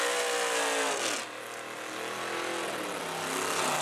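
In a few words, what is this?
drag car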